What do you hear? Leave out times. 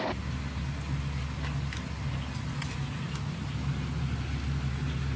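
Brief wind and road noise.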